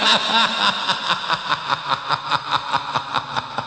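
A man's theatrical horror-villain laugh, a long run of "ha"s repeating about four to five times a second.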